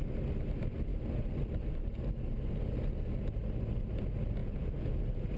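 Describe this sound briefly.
2003 BMW 330i ZHP's 3.0-litre straight-six engine at full track-driving load, heard from inside the cabin. Its pitch rises and falls several times as it accelerates and comes off the throttle, over a steady heavy rumble of road and wind.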